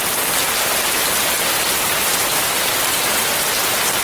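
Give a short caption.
Steady medium rainfall: an even hiss of rain with many fine ticks of individual drops striking a surface.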